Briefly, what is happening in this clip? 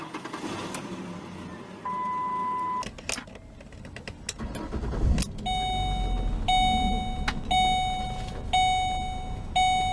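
Ford Explorer instrument-cluster warning chimes.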